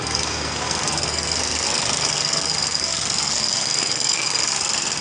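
Electric jackhammer breaking up a concrete kerb, hammering rapidly and steadily with a high whine, starting just after the opening and stopping abruptly near the end. Traffic rumbles underneath.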